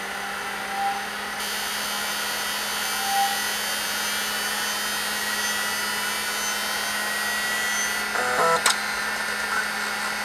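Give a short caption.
Old full-height MFM hard drive spinning up when its power supply is switched on: a steady hum and a motor whine that slowly rises in pitch as the platters come up to speed.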